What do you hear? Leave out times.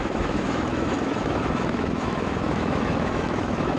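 V-22 Osprey tiltrotor's twin turboshaft engines and proprotors running, a steady heavy drone of rotor and engine noise.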